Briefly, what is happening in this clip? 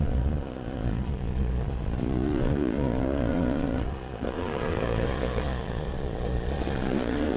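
Dirt bike engine heard from on board the bike, revving up and falling back again and again as the rider accelerates, shifts gears and rolls off over the track's jumps.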